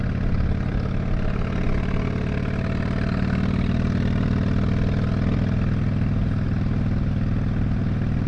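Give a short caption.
2007 Harley-Davidson Dyna Street Bob's Twin Cam 96 V-twin running at a steady, low engine speed.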